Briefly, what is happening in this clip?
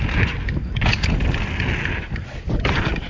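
Mountain bike riding fast down a dirt trail: wind buffeting the microphone over tyres rolling on dirt, with scattered sharp knocks and rattles from the bike over bumps.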